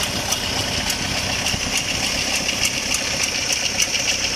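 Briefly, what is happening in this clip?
Diesel engine of a walking tractor running steadily at low speed with a fine, even knock.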